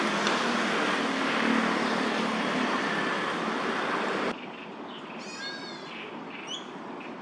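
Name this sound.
birds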